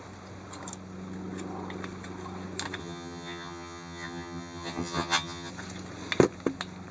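Light metallic clicks and scrapes as the cap bolt of a new cam chain tensioner is turned by hand into a Kawasaki Z500B's cylinder. A cluster of sharper clicks comes about four and a half to six and a half seconds in.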